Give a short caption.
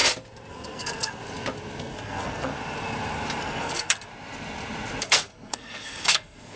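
Wind buffeting the microphone: a loud, steady rush with a low rumble, broken by scattered sharp clicks and knocks.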